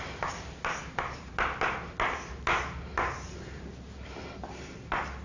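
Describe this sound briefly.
Chalk writing on a chalkboard: a string of quick taps and short scrapes as the strokes go down.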